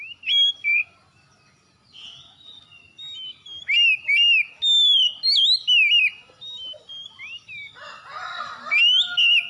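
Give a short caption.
Oriental magpie-robin singing.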